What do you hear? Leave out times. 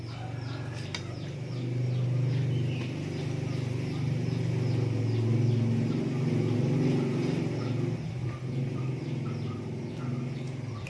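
Eating sounds.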